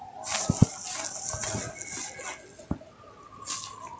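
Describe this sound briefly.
Emergency-vehicle siren wailing.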